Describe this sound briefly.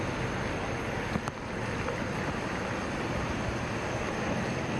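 Steady wind rumble on the microphone over an outdoor noise bed.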